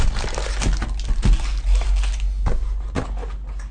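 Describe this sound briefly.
Foil trading-card packs crinkling as they are handled.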